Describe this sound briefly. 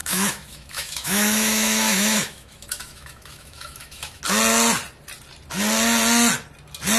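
Hand-held immersion blender whipping homemade cream in a steel bowl, run in about six short pulses, its motor whining up to speed and winding down each time.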